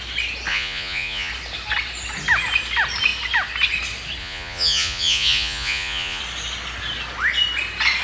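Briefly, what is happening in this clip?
A chorus of many birds chirping and calling at once: dense, overlapping short chirps and quick falling whistles that carry on without a break.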